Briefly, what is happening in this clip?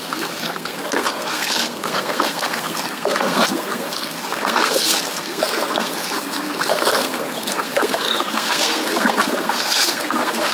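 Stand-up paddleboard paddling on calm seawater: irregular paddle strokes splashing and dripping, with water trickling and lapping at the board.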